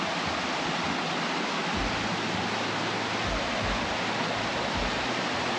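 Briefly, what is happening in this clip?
Waterfall close by: a loud, steady rush of falling water.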